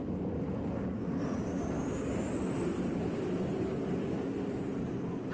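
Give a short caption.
Steady noise of motor traffic on a busy road, heard while riding a bicycle.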